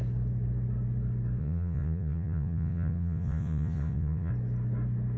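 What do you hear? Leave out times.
A dog panting in short irregular breaths.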